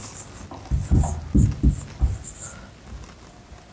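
Marker pen writing on a whiteboard: faint short squeaky strokes, with a few soft low knocks in the middle.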